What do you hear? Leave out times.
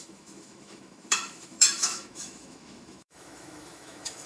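Stainless steel kitchenware clinking and tapping: a steel plate knocks against a stainless steel mixer-grinder jar as spices are tipped in.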